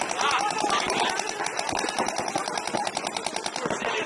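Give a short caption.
Paintball markers firing in rapid strings of shots, broken by short pauses between volleys.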